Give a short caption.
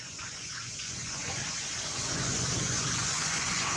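A vehicle passing along the road.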